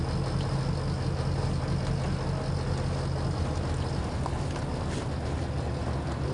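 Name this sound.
boat engine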